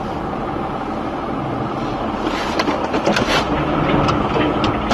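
A vehicle driving, its steady road and engine noise picked up by a dashcam, with a scatter of light clicks and ticks in the second half.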